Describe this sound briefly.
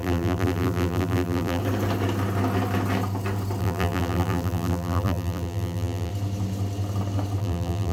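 Electric meat grinder running with a steady low hum while it grinds macarons and pushes them out through the cutting plate in strands. A rougher grinding noise over the hum grows and fades a few times.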